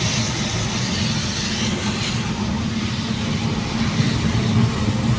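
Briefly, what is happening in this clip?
Car cabin noise while driving on a wet road: a steady low rumble of engine and tyres under an even hiss of tyres on wet tarmac.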